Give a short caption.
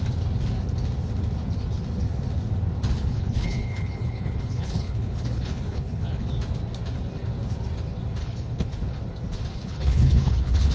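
Steady low rumble of a moving vehicle.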